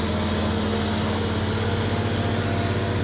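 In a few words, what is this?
earthmoving machinery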